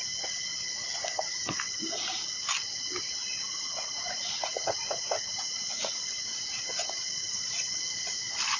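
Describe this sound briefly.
Steady, high-pitched chorus of insects, with scattered sharp clicks, knocks and scrapes from a stick being worked inside a hardened cement-and-towel flowerpot.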